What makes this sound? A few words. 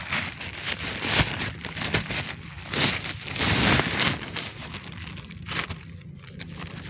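plastic bag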